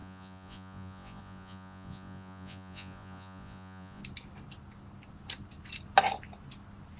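Small plastic clicks and taps from a black plastic phone clamp being handled and fitted together, with one louder snap about six seconds in. A steady low hum runs underneath.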